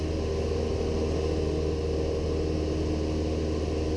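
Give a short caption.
A Cessna 172M Skyhawk's four-cylinder Lycoming O-320 engine and propeller running steadily in cruise, heard loud from inside the cabin as a deep, even hum.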